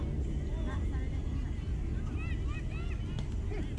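Wind rumbling steadily on the microphone, with faint distant shouts from players and spectators around the ball field and a single short knock near the end.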